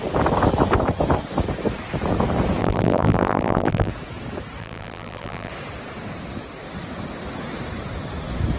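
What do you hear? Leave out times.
Heavy surf breaking over rocks and washing as foam, a continuous rumbling hiss of water, with wind buffeting the microphone.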